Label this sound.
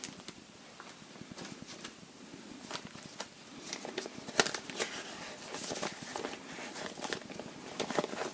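handling noise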